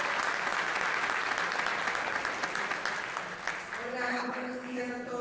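Audience applauding, with dense clapping that dies away about three and a half seconds in as a voice begins.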